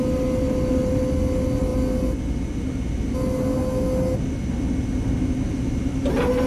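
A steady mechanical hum with a whine over it. The whine runs for about two seconds, breaks off, comes back for about a second in the middle, and returns near the end.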